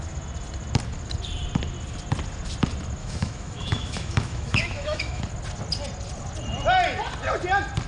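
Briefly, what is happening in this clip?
A basketball bouncing and being dribbled on a hard outdoor court during a game: sharp, irregular knocks scattered throughout, with players' voices now and then.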